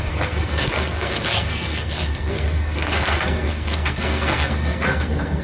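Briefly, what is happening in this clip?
Light scattered clicks and rustles of miniature Schnauzer puppies moving about on a concrete patio and nosing at a plastic tarp, over a steady low hum.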